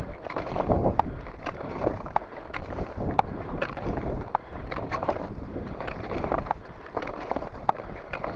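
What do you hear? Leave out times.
Fischer cross-country skis skating on a packed snow track: a continuous swish and scrape of ski bases and edges on snow, with regular sharp clicks of pole tips planting, the skier's own and those of racers close ahead.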